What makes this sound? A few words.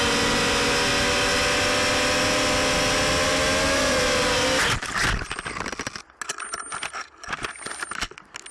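quadcopter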